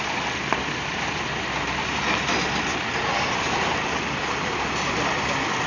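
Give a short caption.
Diesel engine of a Case 1107EX single-drum road roller running steadily as the roller moves backwards along a flatbed truck's bed to unload.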